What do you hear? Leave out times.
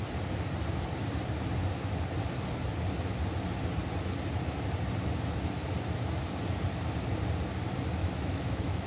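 River current rushing steadily, an even noise with no breaks.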